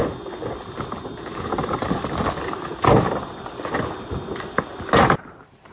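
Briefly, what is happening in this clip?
Irregular footsteps and knocks.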